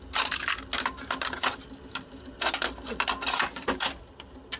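Quick plastic clicks and rattles as a cassette is handled in the open eject door of a Curtis Mathes HK510 stereo cassette deck and the door is pushed shut. The clicks come in clusters, with a single sharper click near the end.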